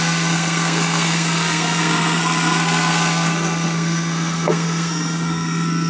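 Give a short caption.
Hot air rework station blowing steadily on a circuit board, a continuous airflow hiss over the station's steady fan hum, while an SMD connector is being desoldered.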